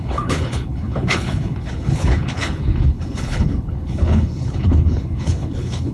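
Light, irregular scratching and clicking close up as a rhinoceros beetle clambers over a plastic jelly cup and wood-shaving substrate while it feeds.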